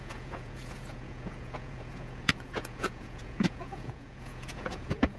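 Several sharp plastic knocks and clicks as the Thermomix's Varoma steaming dish is handled and seated on top of the machine's mixing bowl, the loudest about halfway in, over a steady low hum.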